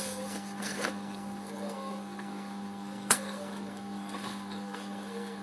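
Steady low electrical hum inside the cabin of a standing 701 series electric train, with faint scattered ticks and one sharp click about three seconds in.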